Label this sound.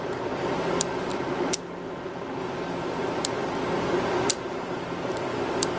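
mechanical hum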